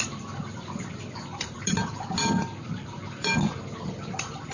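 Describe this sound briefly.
Metal salad utensils clinking irregularly against a large bowl as a salad is tossed, about a dozen sharp clinks.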